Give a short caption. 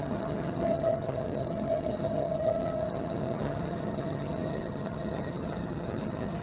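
Articulated low-floor tram rolling through a curve, its wheels squealing on the rails.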